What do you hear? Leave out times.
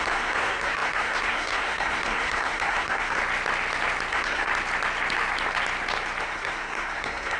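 Audience applauding.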